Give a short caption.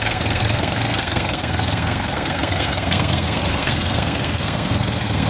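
Mahindra 575 Yuva tractor's diesel engine running steadily while hauling a trolley loaded with mud.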